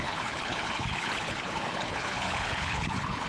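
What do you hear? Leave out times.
Steady rushing and trickling of swimming-pool water, with an uneven low rumble underneath.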